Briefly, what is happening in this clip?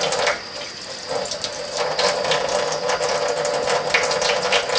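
Cold water running from a kitchen tap into a sink as freshly dug ramps are rinsed under the stream, with small splashes and clicks as the leeks and hands move through the water.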